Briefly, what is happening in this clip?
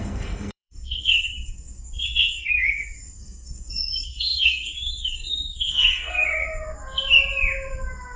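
Birds chirping and calling in a run of short, repeated chirps and slurred notes, with a thin steady high tone behind them.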